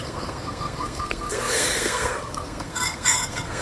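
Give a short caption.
Close-miked eating: a person chewing fried meatballs, with many short wet clicks and smacks and a few breathy swells.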